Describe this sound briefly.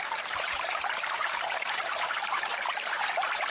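Steady running water, like a trickling stream, going on evenly without pauses or changes.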